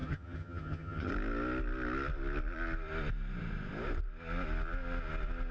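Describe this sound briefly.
Honda CRF150 dirt bike's single-cylinder four-stroke engine being ridden hard, revving up and dropping off over and over as the throttle is opened and shut, with the pitch climbing through each gear.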